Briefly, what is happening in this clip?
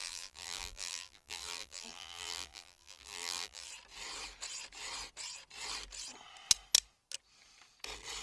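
A round chainsaw file rasping across the cutter teeth of a 3/8-pitch chain on a Stihl MS661, sharpening the dull chain by hand in a steady run of push strokes with short breaks between them.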